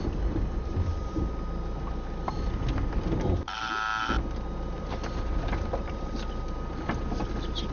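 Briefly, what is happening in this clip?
Cab noise from a van grinding slowly up a steep, rough dirt track: steady engine rumble, with frequent knocks and rattles as it goes over the bumpy ground.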